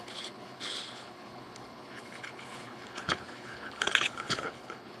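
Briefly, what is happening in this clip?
Handling noise from fitting a CR2032 coin-cell battery into a desktop motherboard's battery socket: scattered clicks, metallic taps and scrapes of fingers, cables and the cell.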